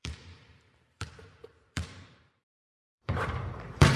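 A basketball bouncing three times, each bounce a sharp thud with a short ring. Near the end, the steady noise of an arena crowd from the game broadcast comes in.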